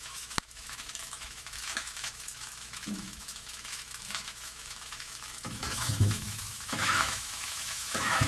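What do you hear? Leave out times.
Crab fried rice sizzling in a hot wok, stirred and scraped with a metal spatula.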